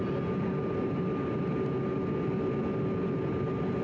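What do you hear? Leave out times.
Cabin noise inside a CRJ-200 regional jet on approach: a steady rush of airflow and engine sound with a constant whine from its two rear-mounted GE CF34 turbofans.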